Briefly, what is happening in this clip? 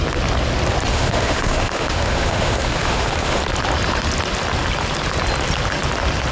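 Water pattering and trickling: a steady hiss dotted with irregular small ticks and drips.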